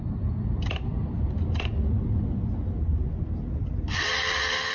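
Two sharp clicks as a cordless FuguiB mini chainsaw is handled. About four seconds in, its battery-powered electric motor is switched on and runs the chain loud and steady, with a whine.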